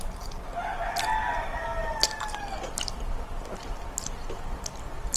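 A rooster crows once: a drawn-out call that starts about half a second in and lasts about two seconds. Underneath are close chewing and mouth clicks from someone eating with their fingers.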